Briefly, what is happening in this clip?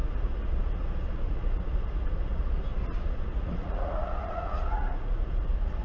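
Steady engine and road noise inside a moving car, recorded by a dashcam, in two clips.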